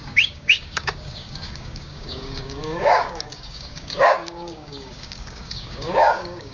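Three short, loud animal calls a second or two apart, each rich in overtones, after two quick high chirps near the start.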